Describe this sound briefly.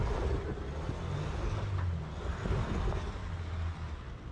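Jeep Gladiator's engine revving under load as it crawls over a wet rock ledge.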